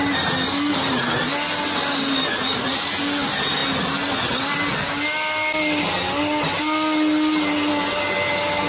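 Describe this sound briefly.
Motor and spinning cutter disc of a home-built remote-control weed trimmer cutting through weeds: a steady whine whose pitch wavers up and down, over a rough rushing noise.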